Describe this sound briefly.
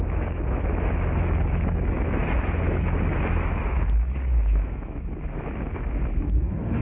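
Personal watercraft under way on choppy sea water.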